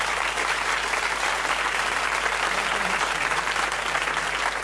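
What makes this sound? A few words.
applause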